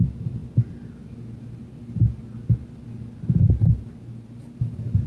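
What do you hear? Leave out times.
Handling noise on a hand-held phone microphone as it is moved around: low rumbling thuds in several short bursts, with quiet stretches between.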